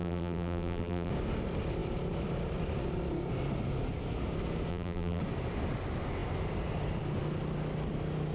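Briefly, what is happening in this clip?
Motorcycle engine running at a steady cruise, its hum shifting slightly in pitch a few times, under a continuous rush of wind and road noise.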